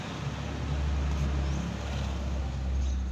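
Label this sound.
motor vehicle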